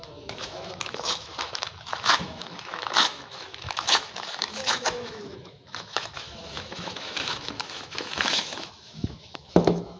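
Brown paper courier packet being torn open and crumpled by hand: irregular crinkling and rustling with sharp tearing rips.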